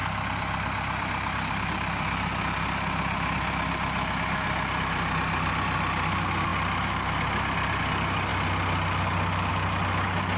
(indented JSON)
{
  "title": "tractor arriving",
  "description": "stafsäter recordings.\nrecorded july, 2008.",
  "latitude": "58.31",
  "longitude": "15.67",
  "altitude": "104",
  "timezone": "GMT+1"
}